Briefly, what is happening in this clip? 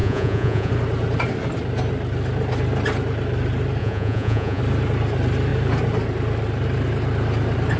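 John Deere tractor's diesel engine running at a steady, constant speed as the tractor drives, heard from the seat, with a few light rattles.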